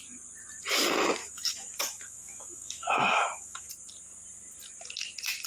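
Two heavy breaths, each about half a second long, about two seconds apart, with faint small clicks of eggshell being peeled off a boiled balut egg.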